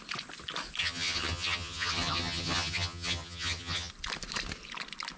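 A chihuahua lapping water from a plastic paddling pool: a quick, uneven run of small wet clicks, with a low rumble about halfway through.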